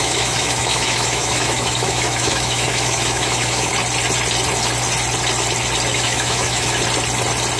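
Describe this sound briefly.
Electrolux LAI17 top-load washing machine taking in water at the high level while agitating the load: a steady rush of inlet water with churning in the drum.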